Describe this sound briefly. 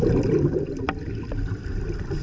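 Scuba diver breathing through a regulator underwater.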